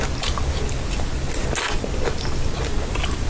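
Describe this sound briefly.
A person chewing fish and rice with the mouth close to the microphone: many irregular wet clicks and smacks of the lips and mouth, over a steady low hum.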